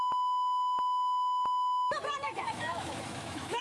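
A steady, high-pitched censor bleep blanks out the speech for a little over two seconds, with a faint click about every two-thirds of a second. It cuts off suddenly and the voices of people arguing in a crowd come back in.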